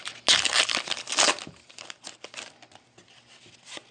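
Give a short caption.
A trading card pack's wrapper being torn open and crinkled.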